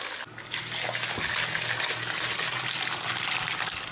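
Hot whey and curds poured from an aluminium pot into a cheesecloth-lined bowl: a steady gush of liquid with many small splashes as the curdled milk is strained.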